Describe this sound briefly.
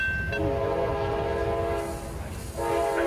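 Multi-chime air horn of an approaching CSX freight locomotive, a GE CW40-8, sounding a string of blasts.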